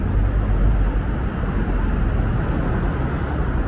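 Steady street traffic noise from cars passing on the road ahead, with a low rumble throughout.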